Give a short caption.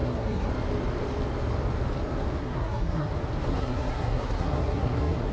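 City traffic heard from a moving bicycle on rain-wet streets: a steady low rumble with the hum of nearby vehicle engines coming and going.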